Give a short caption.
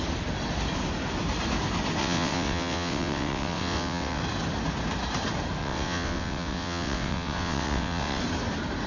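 Freight train of covered grain hopper cars rolling past close by: a loud, steady rumble of steel wheels on the rails.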